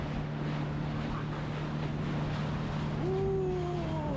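Loud, steady rushing noise with a low, even hum under it. About three seconds in, a person's voice calls out in a long tone that slides down in pitch.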